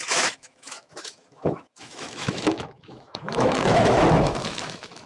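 Plastic packaging bag crinkling and rustling as a heavy packed unit is handled and lifted out of a cardboard box, with short knocks and scrapes. The longest and loudest rustle starts about three and a half seconds in and lasts over a second.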